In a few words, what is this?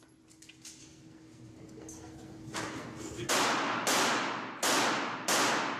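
pistol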